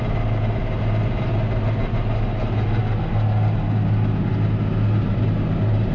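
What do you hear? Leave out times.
Tractor engine running steadily under load while pulling a trailed mower-conditioner through alfalfa.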